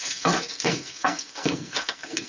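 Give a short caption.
Diced onion and bacon sizzling in hot oil in a nonstick frying pan, with many quick scraping taps of a utensil on the pan as they are stirred. The sizzle changes level abruptly a few times.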